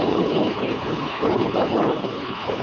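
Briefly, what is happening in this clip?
Airbus A350-900's Rolls-Royce Trent XWB jet engines loud during the landing rollout, the noise rough and shifting. In the later part, an Airbus A321neo's Pratt & Whitney geared turbofans spool up with a steadily rising whine as it begins its takeoff roll.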